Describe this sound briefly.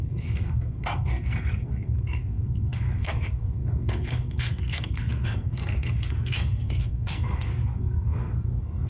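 Scissors cutting through a painted cardboard toilet paper roll: many short snips at an uneven pace, over a faint low hum.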